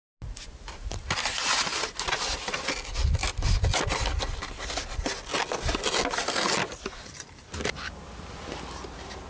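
A car tyre rolling over and crushing a brittle object: a dense run of crunches and cracks for about six seconds, followed by a single click and a steady low rumble.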